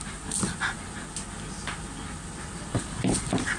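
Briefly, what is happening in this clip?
A Shiba Inu and a tabby cat play-fighting: scattered scuffles and paw swats with short sounds from the dog.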